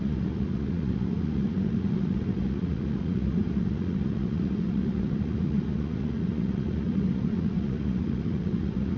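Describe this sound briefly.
Steady cabin noise of a Boeing 787-8 in flight, heard from a window seat beside the wing: a deep, even rumble of engine and airflow with a constant low hum, from the GEnx-1B turbofans.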